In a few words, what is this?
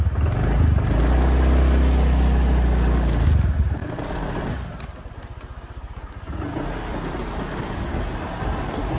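motorbike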